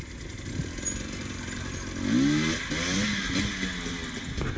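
Enduro dirt bike engines running close by with a choppy, pulsing idle; about halfway through one engine revs up, its pitch rising and then holding briefly before dropping back.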